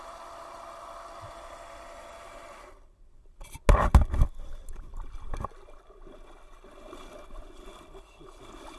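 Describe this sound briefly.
DIY electric jet surfboard's jet drive running with a faint steady whine, water churning from the jet outlet, picked up by a small camera on the board.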